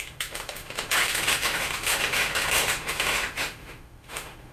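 Clear plastic packaging bag crinkling and rustling as it is handled and opened, a dense crackle that swells about a second in and dies away near the end, with one short click after it.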